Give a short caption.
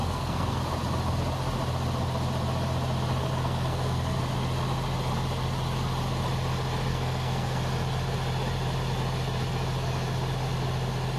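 John Deere 5050D tractor's three-cylinder diesel engine running steadily under load, driving a rotavator through deep mud.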